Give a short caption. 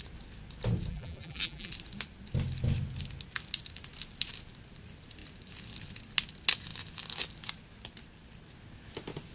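Thin clear plastic film crinkling and tearing as it is peeled off a watch's metal link bracelet: irregular faint crackles.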